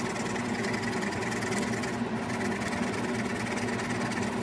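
Pencil shading fast back and forth with heavy pressure on paper laid over a lino block, a steady dry scratching, to transfer a pencil sketch onto the block. A faint steady hum lies underneath.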